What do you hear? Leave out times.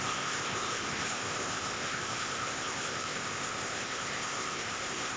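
Polyester thread-making machine running steadily, its rows of belt-driven spindles and pulleys giving a dense, even whir with a steady high whine on top.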